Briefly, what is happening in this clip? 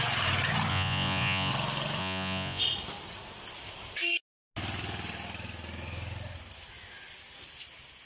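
A motor vehicle's engine passing by.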